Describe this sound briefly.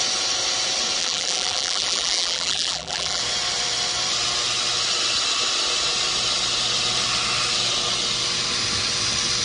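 Power drill spinning a paddle mixer in a pail of paint, running steadily while a touch of grey is blended into white paint.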